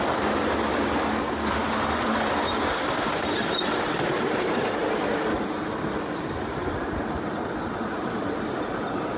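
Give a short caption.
Ride-on miniature railway train rolling along its track, heard from a passenger car.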